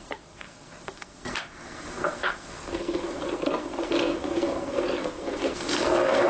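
Metal clicks and knocks of a wrench and chuck key being worked on a metal lathe, as a steel bar is clamped in the three-jaw chuck. A steady hum comes in about two and a half seconds in and grows louder near the end.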